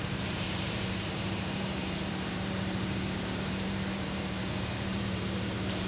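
Steady hum and air noise from running equipment in an electrical panel room: a constant low drone over an even hiss, with no change or break.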